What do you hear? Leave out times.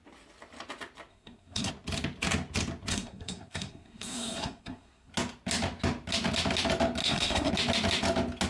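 Remington Rand Streamlined Model 5 manual portable typewriter being typed on: three runs of rapid key strikes, one per line.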